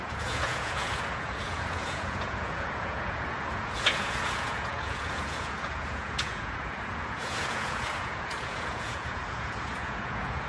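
Glute-ham raise bench under slow body-weight reps: a steady low noise with a few sharp clicks from the bench, the loudest a little over three and a half seconds in.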